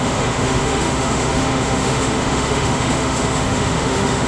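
Belt-driven electric air compressor running steadily with a constant mechanical hum, its pump building tank pressure.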